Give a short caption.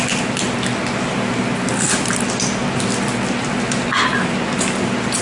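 Boiled crawfish being peeled and eaten by hand: shells cracking and wet meat squishing in scattered soft clicks and crackles, over a steady low hum.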